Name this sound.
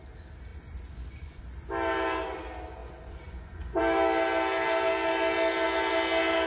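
freight train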